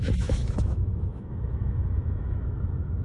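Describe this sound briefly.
A steady low rumble.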